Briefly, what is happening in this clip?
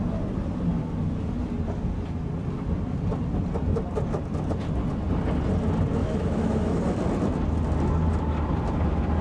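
Tram running along the track: a steady low rumble of wheels and motor.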